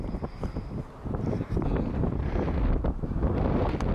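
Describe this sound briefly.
Wind buffeting the camera microphone: a gusting low rumble that rises and falls unevenly.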